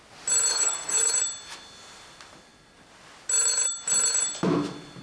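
Old black rotary desk telephone's bell ringing in double rings, two short bursts to each ring, twice: an incoming call. A thump, the loudest sound, follows about four and a half seconds in.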